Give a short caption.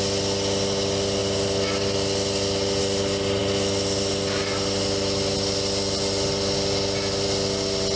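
Steady drone of the truck engine driving the hydraulic pump of a Palfinger PK32080 articulating crane while its boom is folded in and extended, an even pitched hum with a hiss over it and a few faint clicks.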